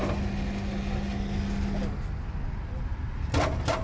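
Electric rebar bending machine humming steadily; the hum cuts off about halfway through. Near the end come three sharp clicks in quick succession as control-panel buttons are pressed and the switchgear engages.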